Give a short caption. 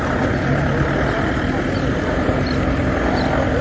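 A vehicle engine running steadily, a constant low hum under a continuous outdoor din.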